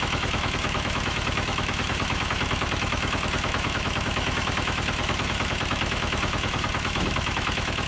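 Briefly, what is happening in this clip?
Homemade tractor's air-cooled single-cylinder engine running steadily with a fast, even putter.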